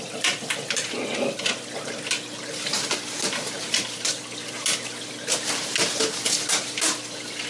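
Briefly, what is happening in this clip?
Blue-and-gold macaw bathing in an aquarium's open top, beating its wet wings: irregular splashes and drips of water. A faint steady hum runs underneath.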